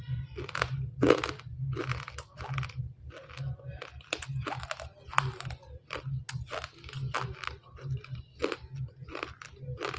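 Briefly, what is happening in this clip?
Roasted multani mitti (fuller's earth clay) being bitten and chewed close to the mouth.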